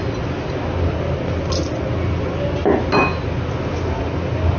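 Two light clinks on a stainless steel pot, a fraction of a second apart, about three seconds in, as garlic cloves are dropped in among the raw chicken and whole spices. A faint low hum runs underneath.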